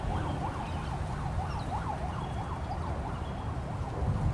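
Distant siren-like warble, a tone sweeping up and down about three times a second, over a low steady outdoor rumble.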